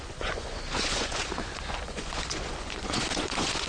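Light splashing and sloshing of water at the bank's edge as a large pike is held in the shallows and let go, with scattered rustles of clothing and dry grass. The splashes grow busier near the end as the fish pulls free and swims off.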